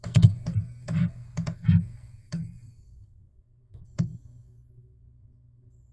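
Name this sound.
computer keyboard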